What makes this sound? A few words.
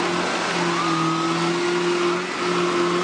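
combine harvester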